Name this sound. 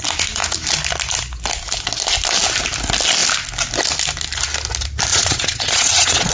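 booster pack wrapper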